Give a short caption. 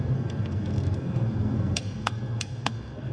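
Click-type torque wrench tightening gearbox drain plugs to 43 N·m, giving a few sharp metallic clicks.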